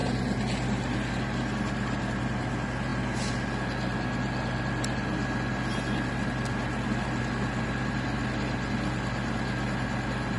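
Kalmar container handler's diesel engine idling steadily, with a thin steady whine above the low hum.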